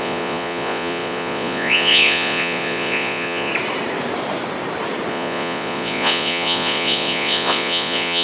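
Forest ambience: a steady high insect drone with bird calls, one drawn-out call about two seconds in and a run of quick repeated chirps from about six seconds, with a single sharp click near the end.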